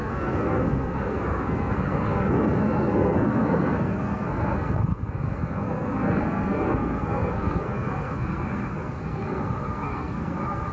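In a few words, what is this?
jet aircraft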